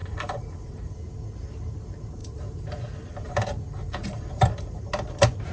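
Scattered small clicks and taps of crimped spade connectors and wire leads being handled and pushed onto a circuit board's terminals, spaced irregularly, over a faint low hum.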